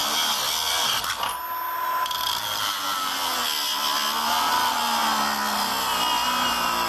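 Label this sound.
angle grinder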